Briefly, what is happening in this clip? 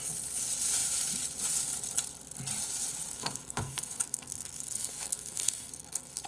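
Close-miked eating: wet, crackly chewing and smacking of spicy bone-in chicken feet and a rice ball, coming in irregular gusts with small clicks.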